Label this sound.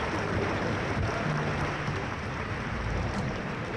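applause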